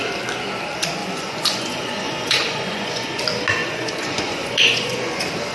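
Close-miked eating sounds: wet chewing and squishing of rice and chicken curry eaten by hand, with four sharp wet clicks about a second apart, the loudest near the end.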